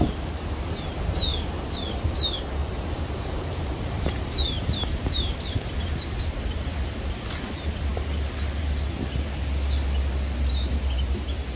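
A bird calling in short, high chirps that slide downward, in quick runs of three to five, over a steady low rumble.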